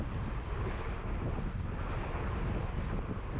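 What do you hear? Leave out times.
Wind rushing over a 360 action camera's microphone, mixed with the noise of a mountain bike descending a trail at speed. The noise is loud and steady throughout.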